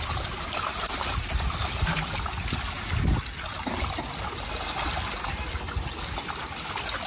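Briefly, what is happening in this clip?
Live fish thrashing in a seine net held in shallow pond water, with irregular water sloshing and sharp splashes and slaps as fish are handled and tossed into pots and back into the water.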